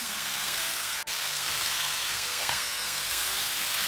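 Potatoes and fish cake stir-frying in oil and soy-based sauce in a frying pan, a steady sizzle.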